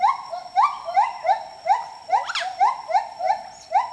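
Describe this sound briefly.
Rhythmic animal calls.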